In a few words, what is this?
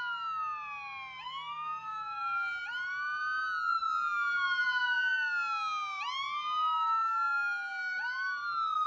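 ambulance siren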